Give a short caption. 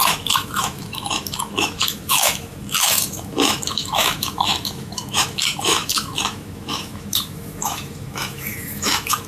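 Crisp biting and crunching of raw cucumber spears, chewed with the mouth close to the microphone.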